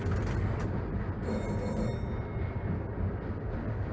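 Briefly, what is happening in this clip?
Konstal 803N tram pulling away and picking up speed, heard from the driver's cab.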